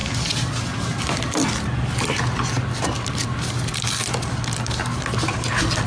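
Hands handling a small phone and unwrapping its battery from a plastic wrapper: crinkling and light clicks, with one sharp plastic click about a second in and two more about three and a half seconds in. A steady low hum runs underneath.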